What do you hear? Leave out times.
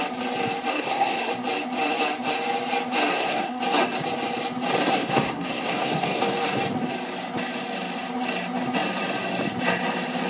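Turning tool cutting into a spinning wood blank on a BURT wood lathe: a continuous rough scraping of the steel against the wood, over the steady hum of the lathe's motor.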